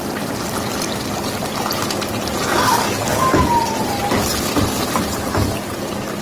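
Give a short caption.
A pot of palm-oil stew simmering with a steady bubbling, over a faint steady low hum, with a few light knocks of a silicone spatula against the pot as crabs are stirred in.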